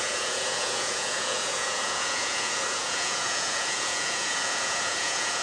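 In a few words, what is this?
hair dryer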